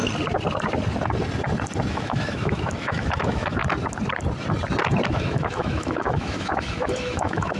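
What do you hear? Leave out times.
Wind buffeting the microphone of a moving Yamaha scooter, over the steady low hum of its engine, with frequent short crackles from the gusts.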